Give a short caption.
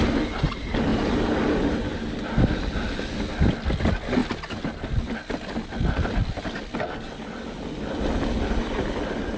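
Mountain bike rolling over a dirt and rock trail: a steady rumble of tyres and drivetrain with irregular knocks and rattles from the bike as it rides over rocks and roots.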